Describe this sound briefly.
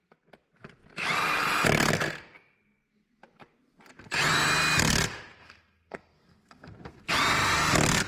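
Cordless impact wrench running wheel nuts onto a tractor wheel hub.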